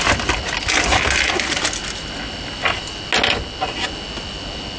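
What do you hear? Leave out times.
Carbon-brush holders being handled and fitted onto a washing-machine motor's housing: a few sharp clicks of small parts against metal.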